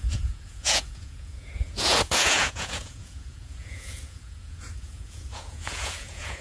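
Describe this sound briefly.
A snowball thrown onto a thinly frozen pond strikes and skitters across the ice.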